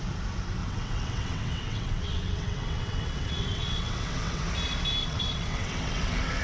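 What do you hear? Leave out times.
Steady low rumble of background road traffic, with a few faint short high tones now and then.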